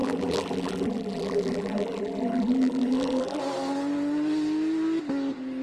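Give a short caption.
Porsche 911 rally car's flat-six engine under load as the car passes.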